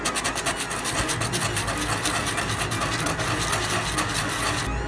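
Small plastic parts handled and worked together by hand, making a rapid, even run of clicking and rubbing that stops suddenly near the end.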